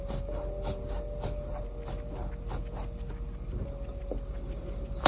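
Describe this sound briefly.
Cold butter being grated on a metal hand grater over a bowl of flour: faint, repeated scraping strokes.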